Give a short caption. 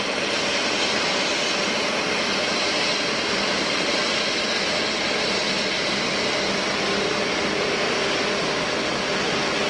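Jet airliner engines running: a steady, even rush of engine noise.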